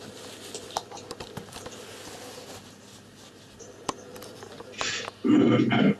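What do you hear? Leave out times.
Rustling and scattered clicks from a handheld phone being moved about.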